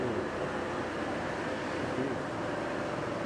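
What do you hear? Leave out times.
Steady din of foam-cutting machinery running in a factory hall: a dense, even noise with a faint wavering hum.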